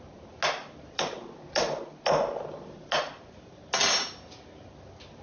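A metal fork knocking against the bottom of a baking dish five times as it pokes down through layers of crepe pasta, each a sharp knock with a short ring. About three and a half seconds in, a louder, longer clatter of metal on a dish as the fork is set down.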